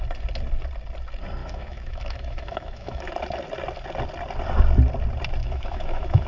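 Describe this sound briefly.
Water movement heard underwater through a camera's waterproof housing: a muffled low rumble with scattered soft clicks and knocks.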